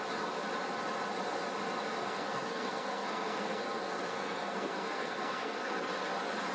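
Steam-hauled train in motion behind Bulleid Light Pacific No. 34046 Braunton, heard from an open carriage window: steady running noise of the train on the rails.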